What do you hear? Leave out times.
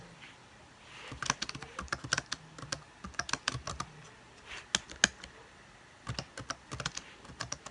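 Typing on a computer keyboard: several short bursts of quick keystrokes with pauses between them.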